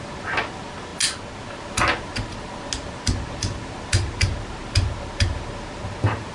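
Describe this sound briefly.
Clear 3D-printed UV-resin rings clicking together as their embedded neodymium magnets snap them into place, one ring after another. The clicks are sharp and irregular, with a handful of louder snaps.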